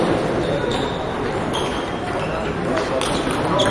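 Table tennis hall between points: a steady murmur of distant voices, with a few light ticks of table tennis balls bouncing.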